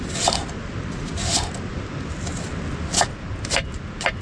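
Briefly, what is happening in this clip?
Kitchen knife chopping a red onion on a wooden cutting board.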